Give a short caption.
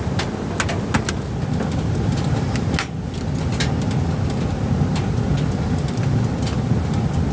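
Small wood-burning tent stove with a fire going.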